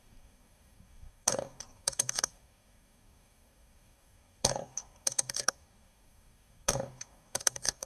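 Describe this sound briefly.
A string of about ten shots from a shrouded PCP air rifle.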